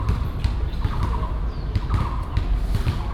中壢藝術園區, Zhongli Dist., Taoyuan City - in the Park
in the Park, Bird call, play basketball, Footsteps, traffic sound
2 August 2017, 15:19